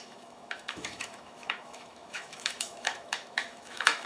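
Fingernails picking at a sticker sheet and a paper sticker being peeled from its glossy backing: a string of small, irregular clicks and crackles.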